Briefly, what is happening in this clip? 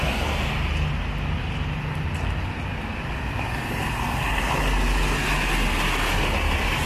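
Cars passing on a rain-wet street, their tyres hissing on the wet road over engine rumble.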